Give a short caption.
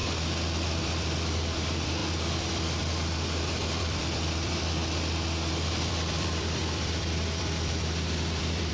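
Cessna light aircraft's piston engine and propeller in cruise, a steady low drone with a hiss of rushing air, heard inside the cabin.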